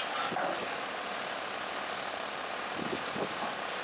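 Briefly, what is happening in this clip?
A heavy machine's engine running steadily at idle, with a few brief sharp sounds.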